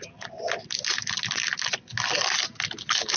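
Foil wrapper of a baseball card pack crinkling and tearing in quick bursts as it is handled and pulled open, starting about half a second in.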